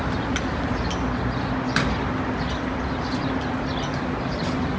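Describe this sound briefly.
City street ambience: a steady low hum under frequent short, high bird chirps.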